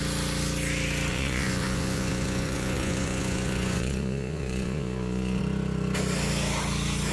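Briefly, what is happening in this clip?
Pressure washer running steadily, its motor and pump humming under the hiss of the high-pressure water jet spraying the car's painted steel body.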